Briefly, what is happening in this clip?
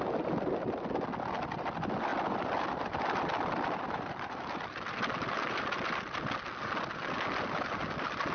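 Wind rushing over the microphone and road noise from a vehicle driving along a road at speed.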